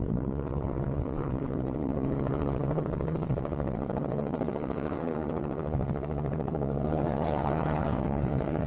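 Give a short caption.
A steady low engine drone with a constant hum, swelling and easing a few times.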